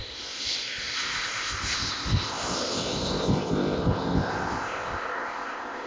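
Model jet turbine of a Tomahawk L-39 RC jet running, its rushing noise with a faint high whine swelling to loudest about halfway through and then easing off, with a few brief low thumps.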